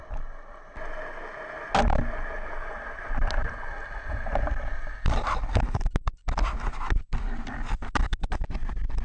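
Underwater sound picked up by a camera beside a speargun: a steady hum with a few sharp knocks, then from about halfway a run of rushing water and rapid knocks and scrapes against the camera housing as the diver handles the gun and the speared octopus.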